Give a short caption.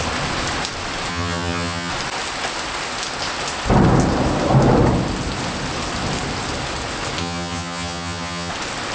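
Heavy rain falling steadily, recorded in mono on a Tascam DR-40 handheld recorder's built-in microphone without a windscreen. Several peals of thunder rumble over it.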